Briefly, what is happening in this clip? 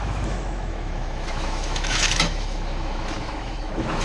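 John Deere 7520 tractor's diesel engine running under load as chains pull a Mack truck's leaf spring and trunnion apart.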